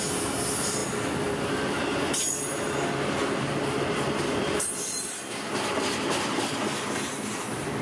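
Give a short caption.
Train passing on the rails. A steady low drone from the diesel locomotive builds as it approaches. The rolling cars follow, with rumbling wheels and intermittent high-pitched wheel squeal.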